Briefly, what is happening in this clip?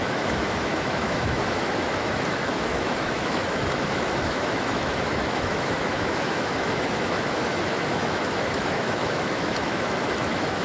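Water pouring over a reservoir weir, a steady, even rush.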